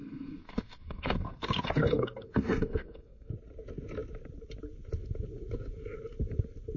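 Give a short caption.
Underwater sound during a night dive: water rumbling and bubbling, with a steady hum and many sharp crackles and knocks.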